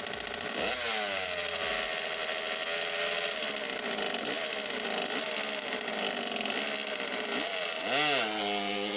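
Honda CR250's two-stroke single-cylinder engine, freshly rebuilt with a Wiseco piston, idling and revved in short throttle blips, then a sharp rev about eight and a half seconds in as the bike pulls away.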